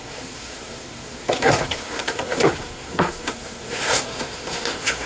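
Hand swaging tool clamped in a vise, its long handle worked to crimp a ferrule onto steel wire rope: from about one and a half seconds in, a run of irregular sharp metal clicks and knocks.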